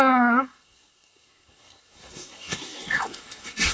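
A person's drawn-out vocal sound, one held note falling slightly in pitch, that ends just over half a second in, then near silence with a faint click near the end.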